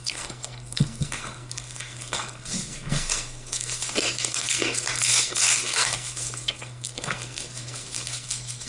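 Small paper condiment packet crinkling and being torn open by hand: a run of quick crackles, densest in the middle, over a steady low hum.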